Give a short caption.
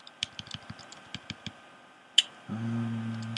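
Computer keyboard typing in irregular runs of keystrokes.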